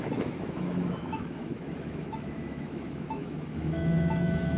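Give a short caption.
Bombardier Flexity Outlook low-floor streetcar rolling past on street track, a steady rumble of wheels and running gear.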